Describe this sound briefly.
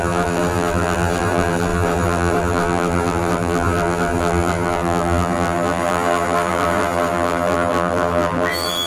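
Ganz-MÁVAG D1 diesel multiple unit drawing up: its engine and wheels grow steadily louder as it approaches.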